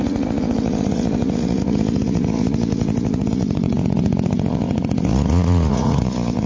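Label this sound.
brush cutter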